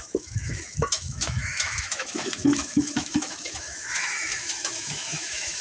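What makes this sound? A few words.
wooden spoon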